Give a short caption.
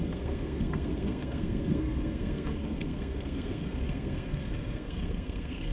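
Wind rumble and road noise from riding a bicycle, with passing motor traffic.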